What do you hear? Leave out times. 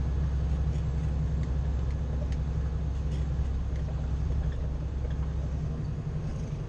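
Cummins ISX diesel of a 2012 Kenworth W900L heard from inside the cab while the truck drives along, a steady deep engine drone with road noise.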